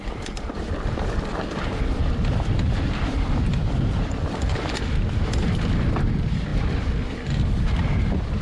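Wind buffeting the camera microphone during a mountain bike ride, a steady low rumble, with scattered clicks and rattles from the bike and its tyres over rough dirt trail.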